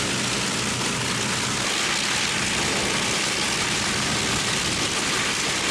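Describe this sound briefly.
Avro Lancaster's four Rolls-Royce Merlin V12 piston engines running together on a ground run, propellers turning, with a loud, steady drone.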